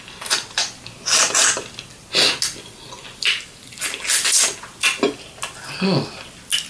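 Close-miked wet chewing and lip-smacking as a piece of curry turkey wing is eaten by hand, coming in irregular bursts, with a couple of short hums later on.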